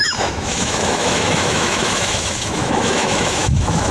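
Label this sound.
wheelbarrow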